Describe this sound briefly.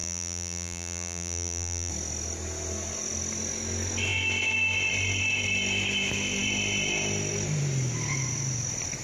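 Forest ambience of insects making a steady, evenly pulsing high-pitched drone.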